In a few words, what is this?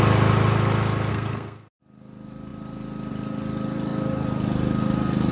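lawnmower engine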